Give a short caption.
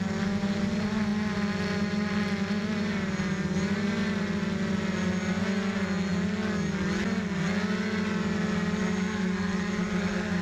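Small motor of a camera-carrying radio-controlled model running steadily with a slightly wavering pitch.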